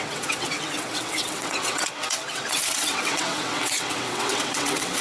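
Large scissors cutting through nylon parachute harness webbing: scattered sharp snips, scrapes and clicks, with the straps rustling and metal hardware knocking as they are handled.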